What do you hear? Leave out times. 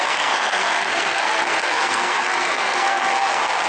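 Crowd applauding, a steady even clapping with faint voices in it.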